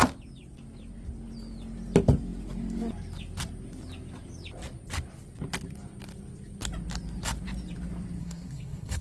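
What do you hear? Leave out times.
Kitchen knife slicing through a head of cabbage onto a cutting board: irregular sharp knocks, about a dozen.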